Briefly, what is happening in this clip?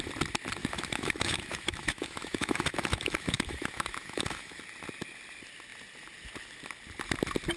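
Waterfall water pouring and spattering directly onto a GoPro camera housing, a loud rush full of small clicks.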